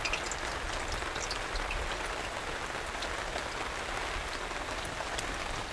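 Maggi-noodle-coated potato fingers deep-frying in well-heated oil in an iron kadai: a steady sizzle with fine crackles and pops.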